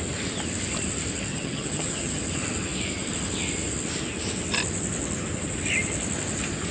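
Insects chirring steadily at a high pitch, with a few faint short chirps and a single light click about five seconds in.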